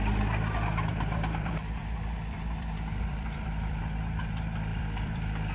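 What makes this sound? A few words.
bulldozer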